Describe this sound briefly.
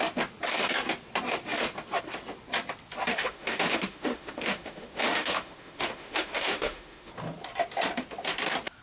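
A VHS cassette and VCR being handled and loaded: a long, irregular run of sharp plastic clicks and knocks.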